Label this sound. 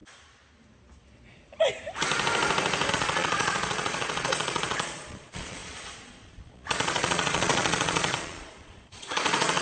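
gel blaster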